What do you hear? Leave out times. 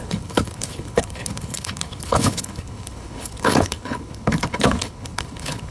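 Small wood campfire crackling with irregular sharp pops, mixed with the knock and rustle of sticks and branches being laid on the fire by hand.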